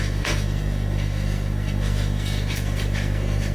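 Light card rustles and small clicks as the glued tabs of a printed-card baby shoe are curled round and pressed into place by hand, with one sharp click a little under half a second in. A steady low electrical hum runs underneath.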